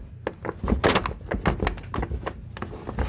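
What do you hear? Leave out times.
Cardboard takeout box and foil-lidded aluminium pan being handled: a few light clicks.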